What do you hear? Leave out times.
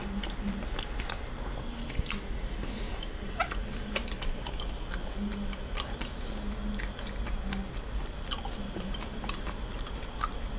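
A person chewing and eating a strawberry muffin, with many small, irregular mouth clicks and soft crunches.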